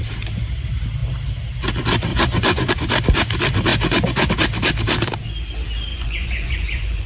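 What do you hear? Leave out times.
An onion grated on a flat metal hand grater.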